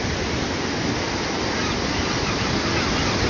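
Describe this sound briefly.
Ocean surf breaking against a rocky shore, swelling and easing in loudness, with wind rumbling on the microphone.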